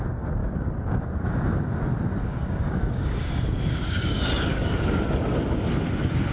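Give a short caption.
Jet engine noise from a MiG-31's twin turbofans as the aircraft passes.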